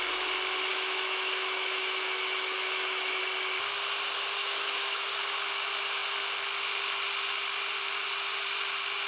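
Electric rotary polisher running steadily with its polishing pad spinning, a resin piece held against the pad to polish it. A steady motor whine over a hiss, the pitch stepping up slightly about three and a half seconds in.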